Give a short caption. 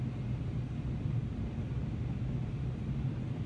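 Steady cabin noise of a Boeing 777-300ER with GE90-115B engines in flight: a continuous low rumble of airflow and engines.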